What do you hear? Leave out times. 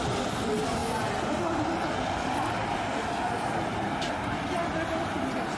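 Town street ambience: indistinct conversation of passers-by over a steady wash of traffic noise.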